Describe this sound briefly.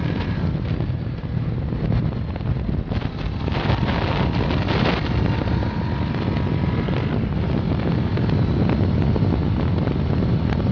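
Kawasaki ER-6n's 650 cc parallel-twin engine running while riding, under heavy wind rumble on the microphone.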